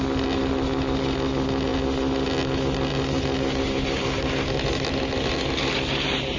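Steady mechanical hum of a running chairlift heard from the chair, a constant low drone with a single click about four and a half seconds in.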